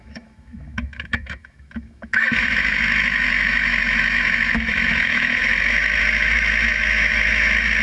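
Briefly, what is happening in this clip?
Drag-racing sportbike engine revved up and down several times.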